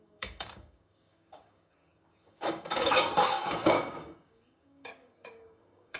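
Glass jars and kitchen utensils being handled: a couple of sharp clinks, then a loud scraping clatter lasting nearly two seconds, then three lighter clinks.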